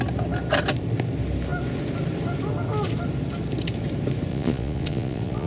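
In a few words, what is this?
waterfowl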